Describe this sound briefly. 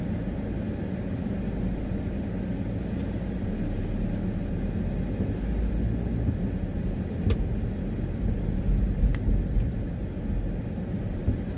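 Car cabin with a steady low rumble while the car waits in traffic.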